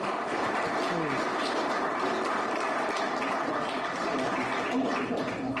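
Audience applauding steadily, a dense sound of many hands clapping.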